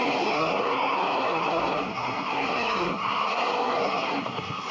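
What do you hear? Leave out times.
Airliner engines running loud.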